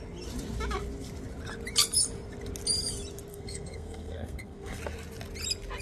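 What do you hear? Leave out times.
A feeding flock of wild parrots, sulphur-crested cockatoos and rainbow lorikeets, chattering with short, sharp squeaks and chirps.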